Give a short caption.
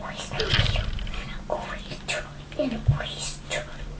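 A young girl whispering close to the toy camera's microphone.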